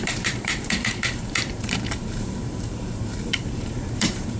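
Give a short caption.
Sharp clicks and taps of a plastic Trackmaster Thomas toy engine being handled and set down on a wooden table: a quick run of about eight clicks.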